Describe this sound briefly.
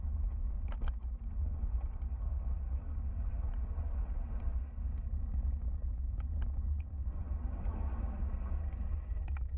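A mountain bike rolling over a rocky dirt and gravel trail, with a steady deep wind rumble on the camera's microphone and constant irregular knocks and rattles from the bike over stones.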